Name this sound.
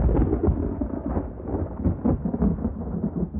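thunder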